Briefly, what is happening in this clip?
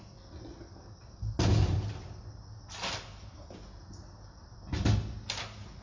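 Doors knocking and banging shut, four sudden strikes with a short echo.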